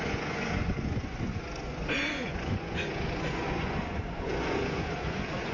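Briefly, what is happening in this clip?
Small petrol go-kart engines running as two karts race around a track, their pitch rising and falling with the throttle as they lap.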